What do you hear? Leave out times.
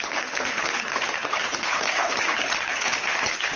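Audience applauding.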